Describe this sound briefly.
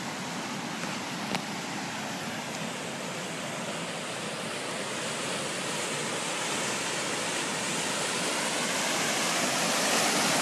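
A river in flood rushing past.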